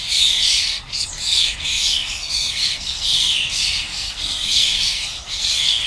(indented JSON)
{
  "title": "Tempelhofer Feld, Berlin - a flock of starlings (Sturnus vulgaris)",
  "date": "2019-07-01 18:35:00",
  "description": "early summer evening, Tempelhofer Feld, ancient airport area, high grass, fresh wind, a flock of starlings gathering in a bush, starting to chat.\n(Sony PCM D50, Primo EM172)",
  "latitude": "52.48",
  "longitude": "13.40",
  "altitude": "49",
  "timezone": "Europe/Berlin"
}